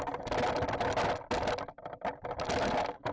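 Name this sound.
camera handling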